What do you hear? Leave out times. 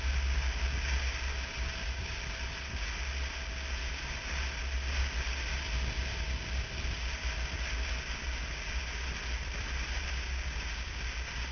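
Wind buffeting the microphone of a camera mounted on a moving motorcycle, a steady low rumble, with the motorcycle's running and road noise underneath.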